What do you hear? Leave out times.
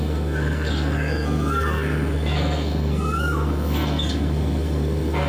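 Small birds chirping.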